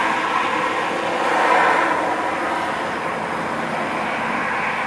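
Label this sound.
ambient noise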